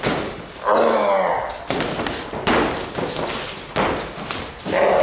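A series of heavy thumps and knocks, about five in a few seconds, with a low voice sounding in between.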